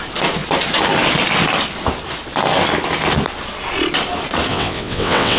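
Carpet being rolled up by hand: irregular scraping and rustling of the carpet backing over the floor, with scattered clicks and one sharp click about three seconds in.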